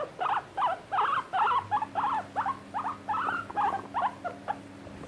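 Guinea pig squeaking in a quick run of short calls, about three a second, fading out near the end.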